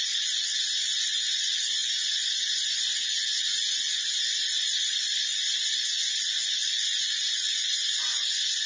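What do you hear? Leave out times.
A steady, high-pitched hiss that never changes, with no distinct sounds from the nursing puppies.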